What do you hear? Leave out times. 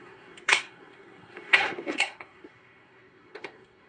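Irregular clatter and sharp knocks of plastic toys being handled and knocked together on a hard cement floor by a small child, about a dozen knocks.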